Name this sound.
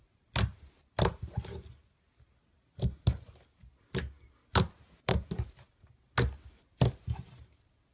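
slime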